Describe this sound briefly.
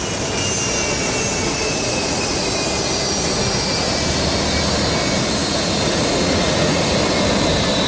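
Steady, loud jet turbine noise with whining tones that slowly rise and fall.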